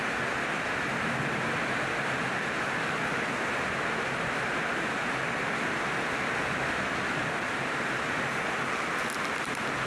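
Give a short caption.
Steady background hiss.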